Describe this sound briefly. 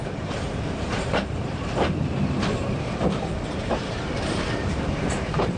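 Train wheels clattering over rail joints as a long rake of passenger coaches rolls past close by on the next track: an irregular run of sharp clicks over a steady rumble.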